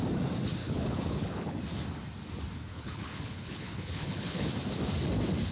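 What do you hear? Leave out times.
Double-stack intermodal freight train of container well cars rolling past at close range, its steel wheels rumbling and clacking steadily on the rails.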